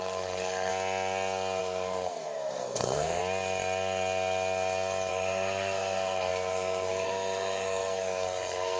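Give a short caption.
Stihl two-stroke chainsaw running at full throttle while ripping a log lengthwise into planks, a steady high-pitched drone.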